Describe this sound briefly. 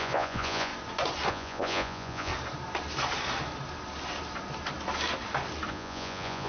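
A utensil stirring homemade seed-and-peanut-butter suet mix in a plastic tub: faint, irregular scrapes and clicks against the container.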